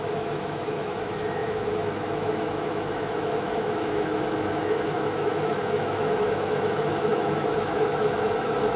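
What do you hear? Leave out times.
CNC router's automatic tool changer working through a tool change.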